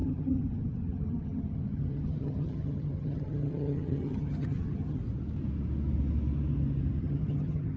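Road traffic rumbling steadily, with a heavier vehicle's low engine hum growing louder from about five and a half seconds in.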